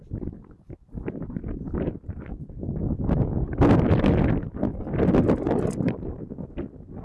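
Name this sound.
wind noise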